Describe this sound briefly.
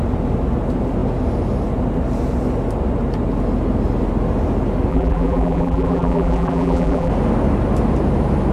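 Inside the cab of a Mercedes-Benz truck cruising on a motorway: a steady low engine drone with road and tyre noise.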